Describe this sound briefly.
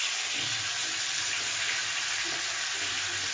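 Fish head pieces sizzling steadily as they fry in hot oil in a metal kadai.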